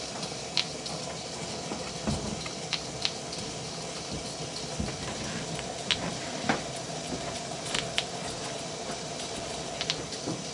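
Stuart Progress oscillating ('wobbler') steam engine running on live steam: a steady hiss of steam with irregular sharp clicks about once a second.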